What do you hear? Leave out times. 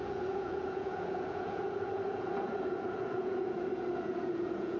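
Electric tram running on its tracks: a low rumble.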